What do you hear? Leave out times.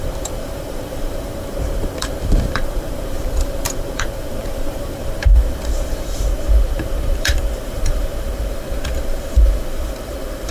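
Plastic model car parts being handled and pressed together: sharp plastic clicks and taps scattered irregularly.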